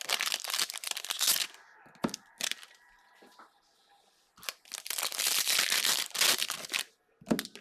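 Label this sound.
card pack wrapper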